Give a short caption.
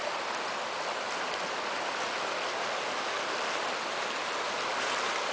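Small brook running over rocks and riffles.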